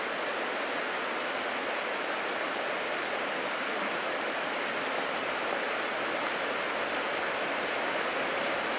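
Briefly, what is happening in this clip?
Steady rushing of the Methow River's flowing current, slowly growing a little louder.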